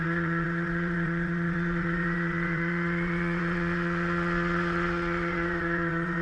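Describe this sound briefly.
Multiplex EasyStar RC plane's electric motor and pusher propeller running steadily, heard from on board as a whine made of several tones.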